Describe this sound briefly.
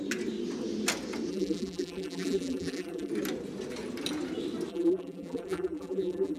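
Buchón gaditano pouter pigeons cooing without a break, a low warbling coo that runs on through, with scattered sharp clicks.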